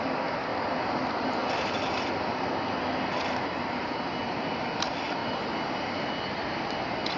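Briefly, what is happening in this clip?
Airbus A330-343 airliner's Rolls-Royce Trent 700 jet engines running as it rolls along the ground.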